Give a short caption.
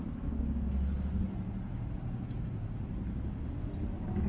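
Street traffic: motor vehicle engines running close by, with a steady low rumble that swells as vehicles pass.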